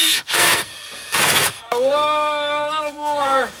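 A bar clamp being tightened onto a wooden roof board, with two short scraping noises, followed by a man's long, steady vocal note that falls off slightly at its end.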